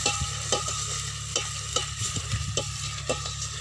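Chopped onions, green chillies and tomato sizzling as they fry in a steel pot, stirred with a steel ladle that scrapes and clicks against the pot about twice a second.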